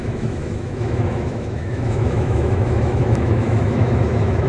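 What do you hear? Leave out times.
Boeing 787 Dreamliner's jet engines at takeoff thrust as the airliner lifts off and climbs away.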